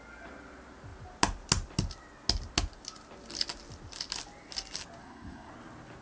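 Hard-boiled egg cracked against a paper-towel-covered wooden board: about five sharp knocks of eggshell about one and a half to two and a half seconds in, then lighter crackling as the shell breaks up and is peeled away.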